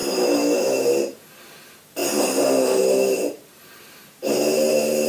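Lips buzzing into a tuba mouthpiece on its own: three held buzzed notes of a little over a second each, with short gaps between.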